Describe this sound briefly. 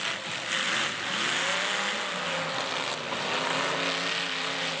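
Demolition derby cars revving hard through open exhaust pipes, several engines at once climbing and falling in pitch again and again, with occasional bangs and crunches of metal as the cars ram each other.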